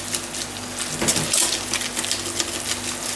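Wire whisk beating a thick flour-and-yeast batter in a glass bowl, its wires ticking and scraping against the glass in an uneven run of clicks.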